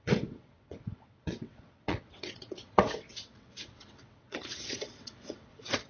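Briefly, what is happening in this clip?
Small metal tools or parts being handled: a string of separate sharp clicks, knocks and clinks.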